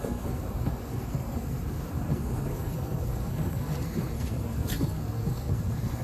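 Steady low rumble of a narrow-gauge train on the move, with a sharp click at the start and another about four and a half seconds in.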